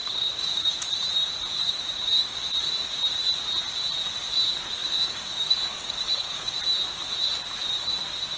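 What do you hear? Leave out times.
Insects in tropical forest, singing in one steady, high-pitched, unbroken drone.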